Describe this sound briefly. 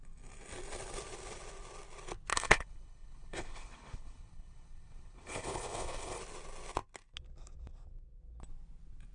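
Knife slicing through a log of kinetic sand, one cut after another.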